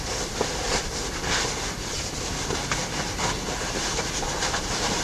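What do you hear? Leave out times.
Stiff fabric rustling and scuffing as a lined fabric basket with firm interfacing is worked right side out by hand, with faint scattered ticks, over a steady low hum.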